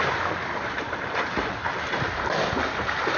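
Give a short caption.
Swimmers splashing and kicking in a pool.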